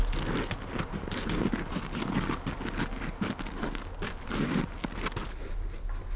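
Stretch film (plastic wrap) crackling and crinkling as it is pulled off the roll and wound around a tent frame, a busy run of crackles that stops about five seconds in.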